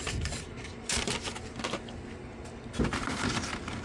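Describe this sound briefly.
Plastic blister-card packs being handled and set down against a backdrop, with a few light clicks and crinkles of the plastic packaging.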